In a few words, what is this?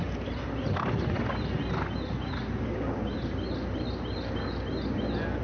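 birds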